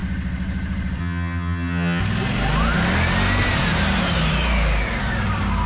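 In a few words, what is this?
UTV engine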